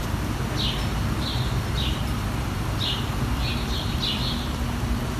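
A small bird chirping over and over, short high chirps coming about once or twice a second, over a steady low rumble.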